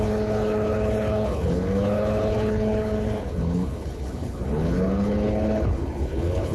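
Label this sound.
truck engine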